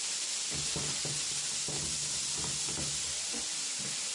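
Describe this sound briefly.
Sausage slices and mixed vegetables frying in a pan with a steady sizzle.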